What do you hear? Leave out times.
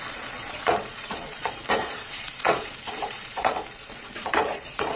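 A slotted steel spatula stirring and scraping through thin tomato-onion masala gravy in a stainless-steel kadai, with irregular clinks and scrapes against the pan. Under it is a steady sizzle from the gravy cooking on the flame, just after water has been added.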